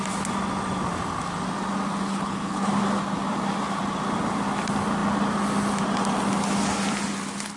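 A steady low engine-like hum over a background of noise, with a few faint clicks; it stops abruptly at the end.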